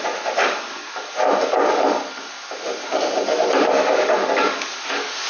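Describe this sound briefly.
A pencil scratching across the wood of a chair part in several short strokes as cut lines are marked.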